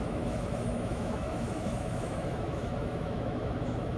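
Busan Subway Line 1 train running at speed, heard from inside the train: a steady rumble of wheels on rail and running gear.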